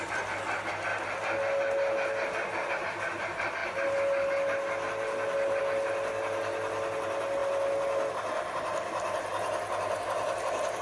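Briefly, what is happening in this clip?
Large-scale model trains running: a steady, fast mechanical rattle of their wheels and motors on the track.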